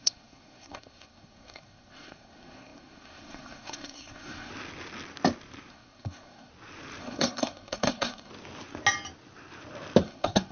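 Scattered small clicks and taps of dishes and cutlery, with crinkling and crunching as food is handled at a table, and a brief rattle about eight and a half seconds in.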